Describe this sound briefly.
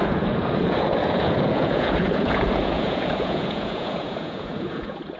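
Small waves washing in and out on a sandy beach, swelling and easing.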